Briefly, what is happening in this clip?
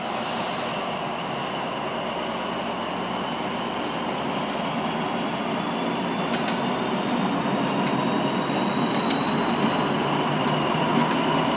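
SNCF BB 67000-family diesel locomotive hauling a passenger train past at low speed: a steady engine and rolling rumble with a thin whine that slowly rises in pitch as it pulls away.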